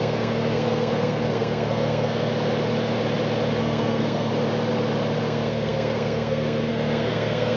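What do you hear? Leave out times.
Steady drone of a small propeller plane's engine heard from inside the cabin in flight, an even hum with several held tones.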